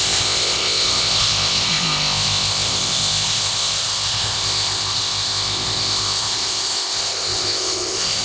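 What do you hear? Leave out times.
Rupes long-throw dual-action polisher with a yellow foam pad running steadily under firm pressure on painted bodywork, a low hum with a high whine; it slows over a body curve but keeps spinning without stalling.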